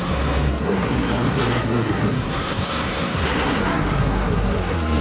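Sportfishing boat under way: the engine's steady low rumble under an even hiss of wind and water, with a few brief higher-pitched whining patches.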